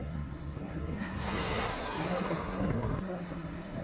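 A man's voice from a broadcast in the background, faint and muffled. About one and a half seconds in, a rush of hiss begins and lasts nearly two seconds.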